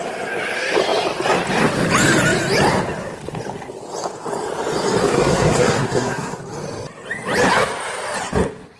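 Traxxas X-Maxx electric RC monster truck driving over leaf-covered dirt: its motor and drivetrain whine rising and falling in pitch with the throttle, over the noise of the tyres churning the ground. It fades down near the end.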